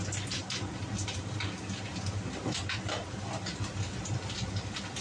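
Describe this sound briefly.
Fried noodles crackling in a hot wok, with scattered small ticks and pops over a steady low hum.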